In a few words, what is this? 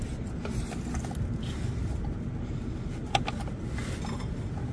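engine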